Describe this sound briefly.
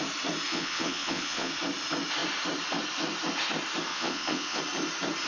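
Shay geared steam locomotive working: a steady loud hiss of escaping steam, with rapid exhaust chuffs from the stack.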